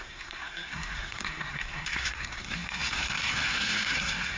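Lifted 4x4 pickup truck driving through shallow tidal water. Its low engine note rises and then falls in the second half, over a steady hiss of water and wind.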